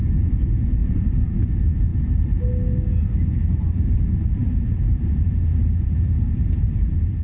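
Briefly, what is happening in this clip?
Cabin noise of a Boeing 777-300ER on its takeoff roll: its GE90 engines at high thrust over a steady deep rumble from the runway, with a faint steady whine above.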